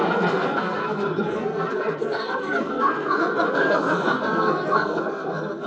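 Many people laughing together, a dense wash of audience laughter like a laugh track, running steadily and cutting off abruptly near the end.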